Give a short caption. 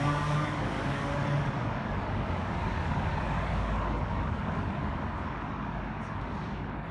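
Märklin HO model trains running on a display layout: a steady rumble and whir of small motors and wheels on the track, over the background noise of a shop.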